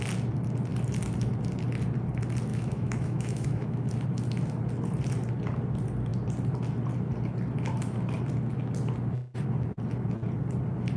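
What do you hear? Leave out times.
Bernese mountain dog gnawing and chewing on a toy, giving irregular clicks and crunches over a steady low hum.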